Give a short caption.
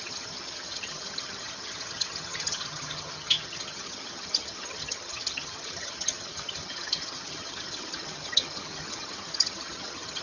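Thin stream of water running from a kitchen faucet into a sink, a steady splashing hiss, with occasional sharp ticks scattered through it.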